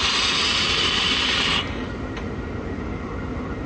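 A long drag on an e-cigarette: air drawn through the atomizer's airflow holes over the firing coil as a steady hiss for almost two seconds, cutting off abruptly, then fainter breathy noise.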